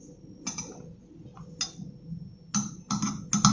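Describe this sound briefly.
A metal spoon clinking lightly against a glass mug of water: a couple of single clinks.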